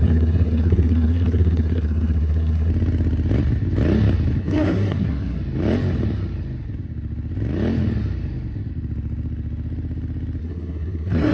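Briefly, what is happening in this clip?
2023 Honda Transalp XL750's 755 cc parallel-twin engine, breathing through a Black Widow aftermarket rear silencer and link pipe, fired up for the first time.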